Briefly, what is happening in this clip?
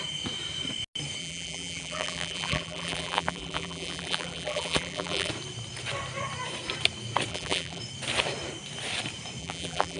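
Footsteps crunching and rustling through grass and undergrowth, with many irregular steps and brushes against vegetation. A steady, high-pitched insect trill runs underneath without a break.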